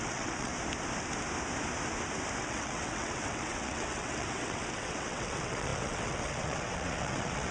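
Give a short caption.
Steady rushing of turbulent whitewater churning past rocks.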